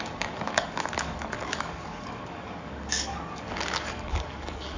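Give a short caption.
Scattered light clicks and taps of hand work with kitchen utensils at a counter.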